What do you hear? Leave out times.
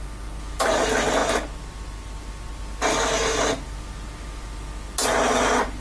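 HP9862A X-Y plotter's servo motors driving the pen arm and carriage in three separate moves.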